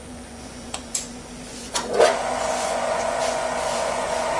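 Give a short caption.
Steady low hum with a few light clicks and knocks as graphite stock is set and clamped in the mill vise.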